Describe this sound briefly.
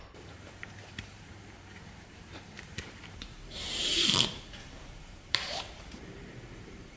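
Leather being worked and handled by hand.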